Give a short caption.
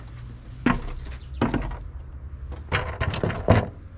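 Metal knocks and clatter from the engine-cover panels and latches of a backhoe loader being handled and opened by hand, a handful of sharp knocks over a steady low rumble.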